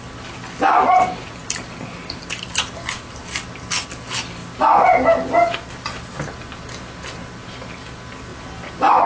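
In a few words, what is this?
dog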